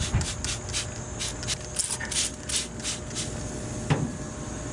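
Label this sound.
spray bottle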